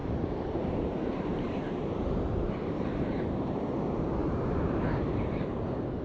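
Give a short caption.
Wind buffeting the microphone in a steady rush, with surf breaking on the beach underneath.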